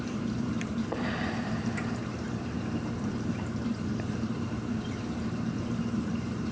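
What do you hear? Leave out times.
Reef aquarium's water circulation: steady running, trickling water over a low, even hum from the pumps.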